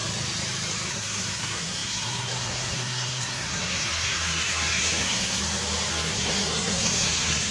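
Steady engine hum of a motor vehicle running nearby under a constant hiss, the low hum growing a little stronger in the second half.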